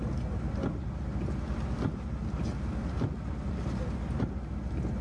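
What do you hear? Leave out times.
Strong storm wind and heavy rain, with a steady low rumble of wind buffeting the microphone.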